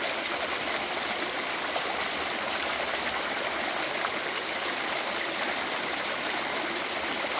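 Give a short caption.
Meltwater mountain stream running and splashing over rocks beneath ice and icicles, a steady rush of water.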